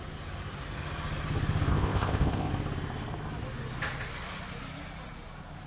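Front-loading washing machine draining: the drain pump runs with a low, steady, pulsing hum that swells louder for a second or two in the middle. A single sharp click comes about four seconds in.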